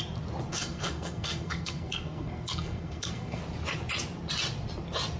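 Close-up mouth sounds of someone eating a braised turkey neck off the bone: irregular wet smacks and sucking clicks, several a second, as the meat is gnawed and sucked from the bone.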